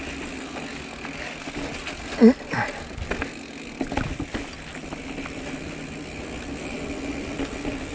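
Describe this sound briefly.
2022 Giant Trance X29 mountain bike rolling fast down a dry dirt trail: a steady rush of tyre and riding noise.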